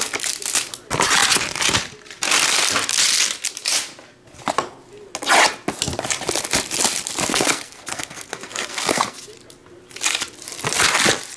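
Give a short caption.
Plastic trading-card hanger-pack wrappers being torn open and crumpled by hand: an uneven run of crinkling and ripping.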